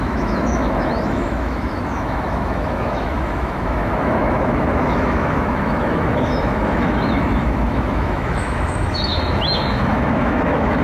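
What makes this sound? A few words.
jet airliner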